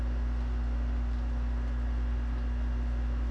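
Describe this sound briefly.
Steady low hum with an even hiss and a faint constant tone above it, unchanging throughout, with no distinct sips or knocks standing out.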